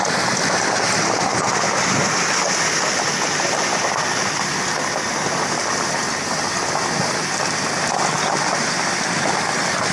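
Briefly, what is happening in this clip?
Roadside traffic noise: a steady wash of passing vehicles with scattered light clicks and crackles.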